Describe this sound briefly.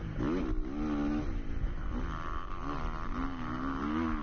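KTM motocross bike engine heard from the rider's onboard camera during laps, revving hard and falling back over and over as the rider works the throttle and gears.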